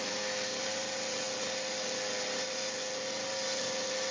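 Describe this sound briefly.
Carving chainsaw held at steady high revs, cutting into the wood of a carved eagle head.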